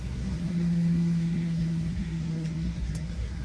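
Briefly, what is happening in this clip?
Steady engine and air noise inside the cabin of a Boeing 737-800 taxiing slowly, its CFM56 turbofans at low thrust.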